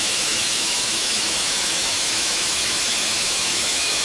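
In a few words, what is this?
noise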